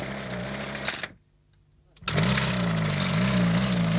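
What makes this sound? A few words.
engine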